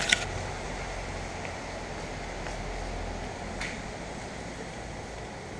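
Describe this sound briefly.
A run of sharp knocks and clicks with rustling in between.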